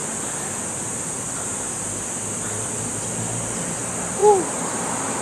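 Street ambience picked up by a handheld phone: a steady wash of wind and traffic noise with a constant high-pitched buzz. About four seconds in, a single short voiced sound rises and falls in pitch.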